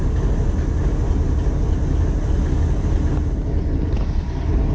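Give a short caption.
Diesel-electric freight locomotive idling: a steady, loud low rumble close to the unit.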